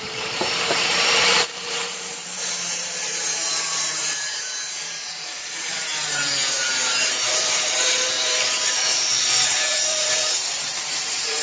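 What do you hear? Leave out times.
Angle grinder with a cutting disc slicing through circular saw blade steel. The disc on the metal makes a continuous harsh hiss, and the motor's whine dips and recovers as the cut loads and eases.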